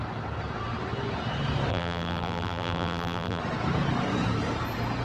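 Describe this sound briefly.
Slow, congested highway traffic heard from close among the vehicles: a steady low engine hum and road noise.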